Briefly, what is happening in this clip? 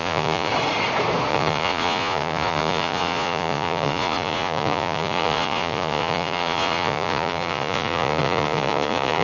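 Container wagons of a freight train rolling past close by: a steady rumble of steel wheels on rail with a rhythmic clickety-clack at the rail joints.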